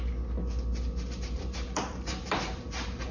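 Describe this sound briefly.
A small bristle scrub brush scrubbing a baseboard and tile floor edge in quick back-and-forth strokes, in two long spells with a pause between.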